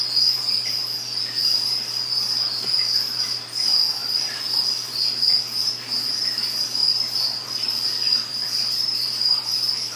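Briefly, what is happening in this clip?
Crickets chirping in a continuous high, even trill, with a faint low hum beneath.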